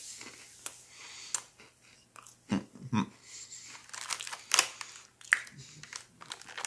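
Oreo cookie being chewed with the mouth close to the microphone: irregular crunches, two louder ones about two and a half seconds in, then a run of smaller crunches.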